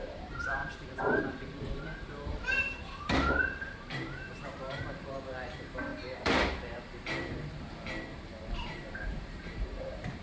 basel, dreispitz, shift festival, zelt, shift 4 kids
soundmap international
social ambiences/ listen to the people - in & outdoor nearfield recordings